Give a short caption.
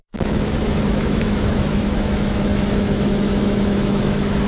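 Suzuki sport motorcycle inline-four engine running at steady highway cruising speed, heard from on the bike with wind rushing over the microphone.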